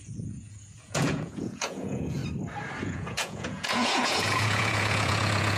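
JCB 3DX backhoe loader's four-cylinder diesel engine starting. A few sharp knocks come first; about three and a half seconds in, the engine turns over, catches and runs loud and steady.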